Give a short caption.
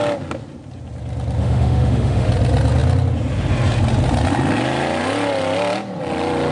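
Propane-fuelled Ford engine of a rock bouncer buggy revving hard and unevenly as it climbs a rocky hill, its pitch rising and falling over and over.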